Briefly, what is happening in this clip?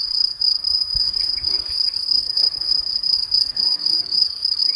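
Meadow insects chirring in a continuous, rapidly pulsing high-pitched trill.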